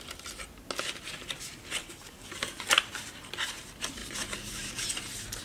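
Cardboard and plastic packaging being handled: rustling, scraping and scattered short crinkles and clicks as a webcam is worked loose from its folded insert and tray.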